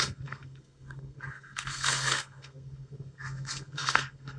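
Dry onion skin crackling and tearing as it is peeled off with a knife, in a series of short rustling tears.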